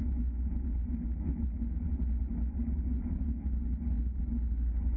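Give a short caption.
Loud, steady wind noise buffeting the microphone of a camera on a racing bicycle at speed, mostly a deep low rush with no clear breaks.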